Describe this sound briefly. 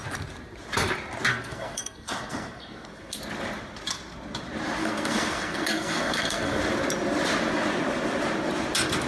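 Metal parts of a wheelbarrow clanking and clicking as they are fitted and bolted together.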